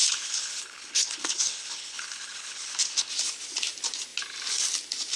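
Cardboard box flaps and packing tape being pulled and handled by hand: a dry rustling and scraping of cardboard with many small clicks and crackles.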